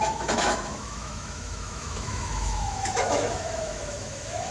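A siren wailing in slow rises and falls in the background. Over it, a metal ladle and steel pots clatter at the start, about half a second in and a little after three seconds in.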